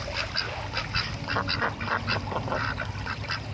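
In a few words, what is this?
duck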